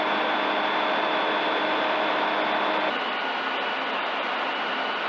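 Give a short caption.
Ikarus C42 microlight's engine and propeller droning steadily in cruise, with several fixed tones in the sound.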